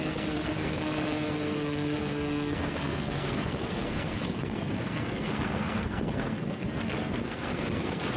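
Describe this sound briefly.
A motor vehicle's engine running under way, its tone shifting in pitch a few times, over a steady rush of wind and road or water noise from the motion.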